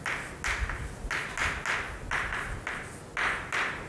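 Chalk writing on a blackboard: a faint, irregular run of about a dozen short scratching strokes and taps.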